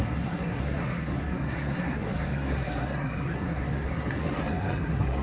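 Cabin noise of a Yutong ZK6128BEVG battery-electric bus on the move: a steady low rumble with faint steady hums over it.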